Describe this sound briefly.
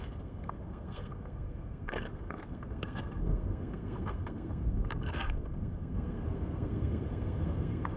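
Serrated knife sawing and scraping through anchovy strips on a plastic cutting board, in short irregular strokes and taps, over a steady low rumble.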